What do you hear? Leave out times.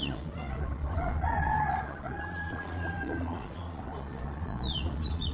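Chickens clucking and crowing at intervals, with small birds chirping and a low rumble underneath.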